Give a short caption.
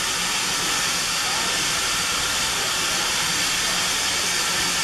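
A steam locomotive hissing steam steadily, growing a little louder.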